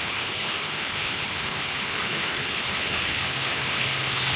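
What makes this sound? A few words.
waterfall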